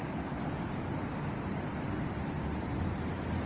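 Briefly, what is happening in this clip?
Steady background road traffic noise.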